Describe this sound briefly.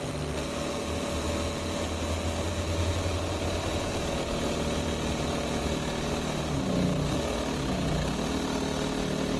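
Jigsaw running at full speed as its reciprocating blade plunge-cuts into an MDF board: the saw is tipped on the nose of its shoe and lowered onto the line so it bores in without a pilot hole.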